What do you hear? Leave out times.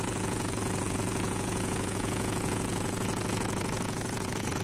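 A DemonX pit bike's YX140 single-cylinder four-stroke engine, fitted with a Z40 cam, idles steadily through its aftermarket exhaust.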